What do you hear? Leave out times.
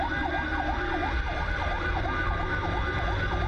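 Fire truck siren wailing in a fast, evenly repeating up-and-down yelp.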